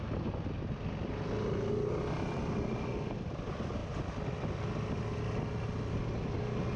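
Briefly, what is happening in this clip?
Off-road vehicle engine running steadily under way.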